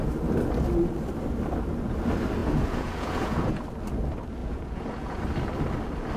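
Truck driving slowly along a rutted dirt trail, heard from inside the cab: a steady low rumble of engine and tyres, with a faint knock or rattle about four seconds in.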